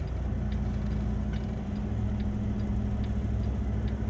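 Semi-truck diesel engine running at low revs while backing a trailer, its note stepping up slightly about half a second in and again about two seconds in. A regular light ticking, about one and a half a second, runs over it.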